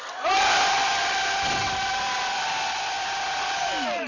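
A group of voices shouting one long, held cheer in unison. It starts about half a second in, holds a steady pitch, and falls away in pitch at the end.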